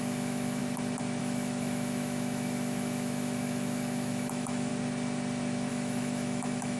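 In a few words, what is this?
computer mouse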